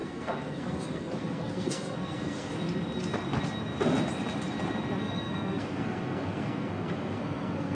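Steady rumble and hum of an S-Bahn double-deck train standing at an underground platform, with a thin high whine that stops about five and a half seconds in. A few short sharp knocks are heard over it.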